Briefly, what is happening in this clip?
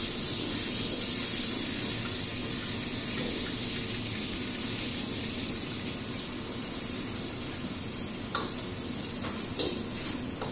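Wok stir-frying over a high gas burner: steady sizzling and burner hiss, with a metal ladle clanking and scraping against the wok.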